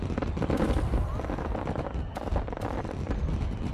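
Aerial fireworks going off in a dense barrage: continuous crackling and popping with a few louder bangs among it.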